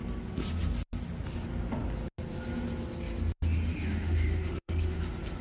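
Coloured pencil rubbing and scratching on paper in quick back-and-forth strokes as a picture is coloured in, broken by short gaps about every second.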